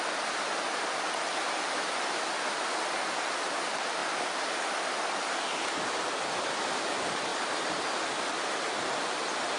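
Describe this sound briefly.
Shallow river running steadily over stones: a constant rushing of flowing water.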